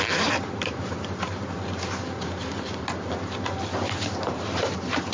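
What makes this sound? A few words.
suitcase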